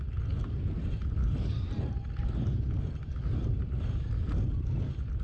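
Wind buffeting the GoPro's microphone with a steady low rumble from the bike's tyres on a tarmac lane while cycling uphill.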